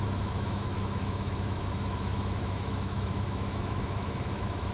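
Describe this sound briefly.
Cessna 172's piston engine and propeller running steadily, heard from inside the cabin.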